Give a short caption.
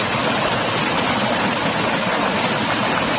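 Mountain stream rushing and splashing over boulders in a steady, unbroken hiss.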